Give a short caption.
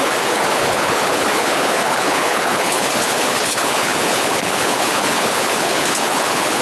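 Steady rushing of a rocky mountain stream.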